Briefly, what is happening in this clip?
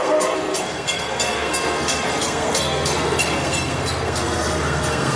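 Amtrak Surfliner bilevel passenger train rolling past close by, its wheels clicking over rail joints in an even rhythm over a low diesel drone.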